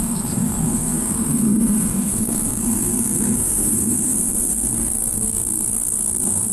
Lamkowo, Łąka - Summer meadow near Lamkowo
Grass, wind, crickets, plane.